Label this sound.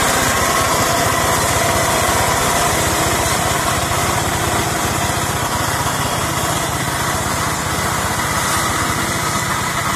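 hand tractor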